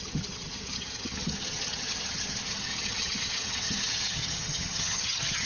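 A steady hissing wash of noise that grows slowly louder and cuts off suddenly at the end.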